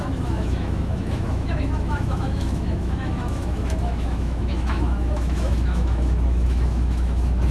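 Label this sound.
ferry engine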